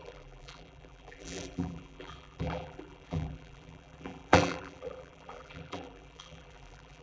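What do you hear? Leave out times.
Metal ladle clinking against a hot pot and a small glass bowl while scooping out mussels and broth, with lighter clicks of chopsticks on bowls.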